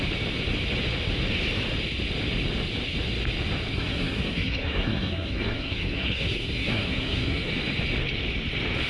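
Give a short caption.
Wind rushing over the microphone of a camera on a road bike riding at about 40 km/h: a steady low rumble with an even hiss above it.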